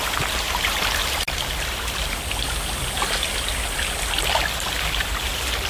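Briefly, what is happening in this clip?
Small forest stream trickling steadily, with scattered clicks and rustles of gear being handled.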